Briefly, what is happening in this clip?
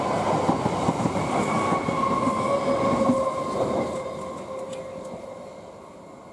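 EMU electric local train passing at speed.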